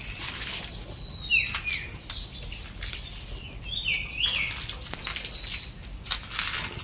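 Small birds chirping now and then, short gliding chirps, over scattered faint clicks and crackles.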